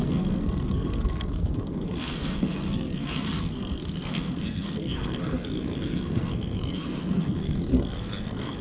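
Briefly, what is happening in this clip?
Steady rush of wind on the microphone and water moving against a plastic sit-on-top fishing kayak's hull on a gentle sea swell.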